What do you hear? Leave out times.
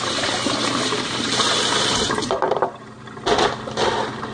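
Kitchen faucet running in a steady stream over raw chicken breasts being rinsed by hand in the sink.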